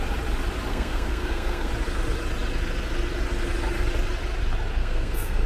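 Idling diesel engines of parked highway coaches and trucks: a steady low rumble, with a brief high hiss a little after four and a half seconds in.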